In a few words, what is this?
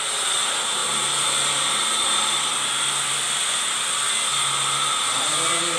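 power tool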